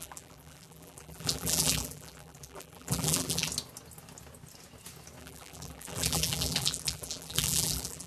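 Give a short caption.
Tap water running into a utility sink, rising several times into louder splashing as the doll's soft cloth body is turned and squeezed under the stream.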